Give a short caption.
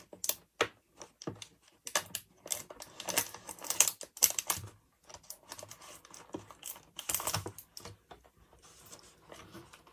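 Irregular clicks, taps and crinkles of an action figure's plastic packaging being handled and pulled apart as the figure is worked free of its tray.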